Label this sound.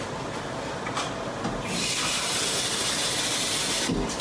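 water tap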